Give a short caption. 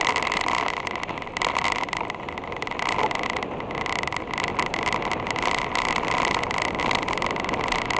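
Wind noise and road noise on a bike-mounted camera as a mountain bike rolls along, with many small knocks and rattles from the tyres and frame going over rough concrete and loose gravel.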